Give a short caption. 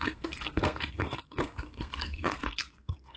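Close-miked chewing and crunching of spicy braised chicken, with dense small mouth clicks.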